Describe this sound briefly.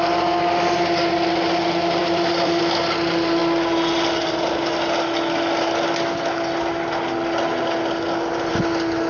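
Corn silage harvester running in the distance, a steady high drone that holds one pitch.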